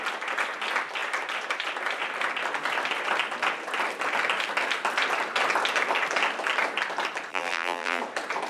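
Small audience applauding: many hands clapping steadily.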